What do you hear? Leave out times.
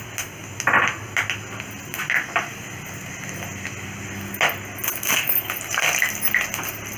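Whole spices and a spatula clinking and knocking against a thin aluminium kadai of mustard oil, a scatter of sharp taps.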